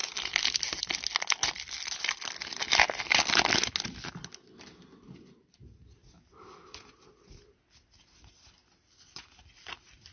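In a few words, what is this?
foil wrapper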